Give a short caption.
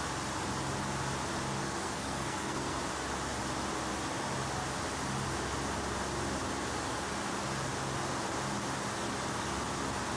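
Steady, even hiss of room noise with a faint low hum underneath, unchanging throughout.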